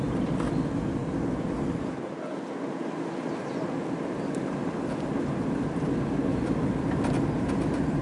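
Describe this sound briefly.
BR Standard Class 4 2-6-0 steam locomotive 76079 moving slowly on shed, its wheels creaking and clicking over the track over a steady rumble. Wind rumbles on the microphone in places.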